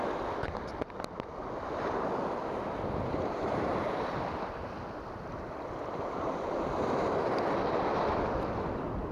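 Sea surf breaking and washing over a rocky reef, in rough water with a strong current, swelling louder about seven and a half seconds in. A few sharp clicks come about half a second in.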